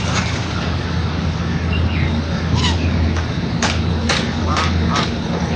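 Domestic ducks dabbling and upending in water, with several short, soft calls and sharp little splashes, over a steady low rumble.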